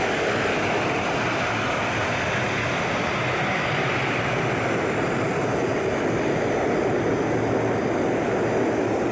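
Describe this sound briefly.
De Havilland Canada Dash 8-200 twin turboprop, Pratt & Whitney Canada PW123 engines, droning as it flies past low on its landing approach.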